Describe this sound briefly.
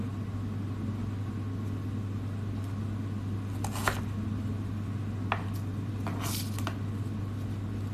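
A steady low kitchen hum, with scattered clicks and knocks of cookware and utensils.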